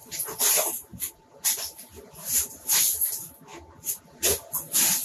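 Basement ceiling being pried and torn down, with debris scraping and crumbling in short, irregular bursts, about eight in the space of a few seconds.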